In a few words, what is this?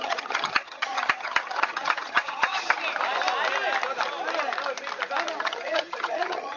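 voices, whistle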